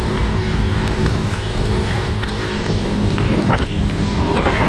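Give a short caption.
Motorcycle riding uphill in traffic.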